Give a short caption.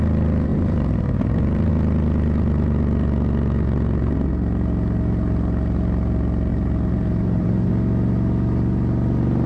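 Triumph Scrambler 1200 XC's 1200 cc parallel-twin engine pulling along at road speed, heard from the rider's seat.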